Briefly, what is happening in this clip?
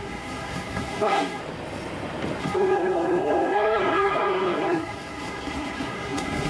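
Miniature steam locomotive's chime whistle blowing long, long, short, long, the grade-crossing signal. Under it, the steady rumble and clatter of the passenger cars rolling along the track.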